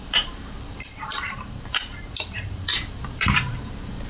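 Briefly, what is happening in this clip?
Computer mouse and keyboard clicks.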